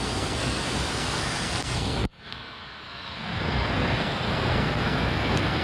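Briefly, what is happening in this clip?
Steady rushing noise of rain and running water.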